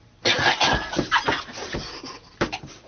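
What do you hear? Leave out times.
A person coughing and gagging hard on a mouthful of dry ground cinnamon.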